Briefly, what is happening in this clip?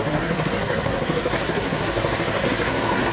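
A wooden river cargo boat's engine running steadily as the boat moves along, a constant low drone.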